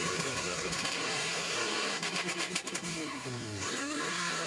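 Petrol engine of a portable fire pump running hard under load, its pitch sagging, then dropping steeply and climbing back as the revs are eased and opened up again. A quick run of clicks comes about two and a half seconds in.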